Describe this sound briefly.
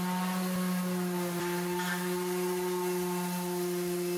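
Electric orbital sander running steadily against the wooden frame of a kitchen cabinet, a constant motor hum.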